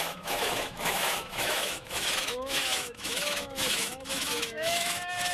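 Two-man crosscut saw cutting through a log, its teeth rasping on each push and pull in an even rhythm of a little under two strokes a second.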